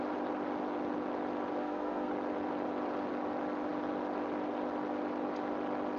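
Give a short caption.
A steady hum over a faint hiss.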